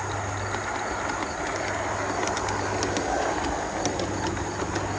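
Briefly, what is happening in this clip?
Large-scale garden model train, a Lehigh Valley diesel locomotive hauling freight cars, rolling along outdoor track, its wheels clicking over the rail joints with a low pulsing hum.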